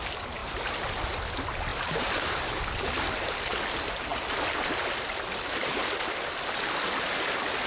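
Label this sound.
running water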